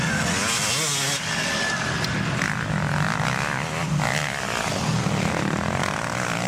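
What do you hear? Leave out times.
Enduro dirt-bike engines revving hard, their pitch rising and falling with the throttle as bikes pass close by one after another.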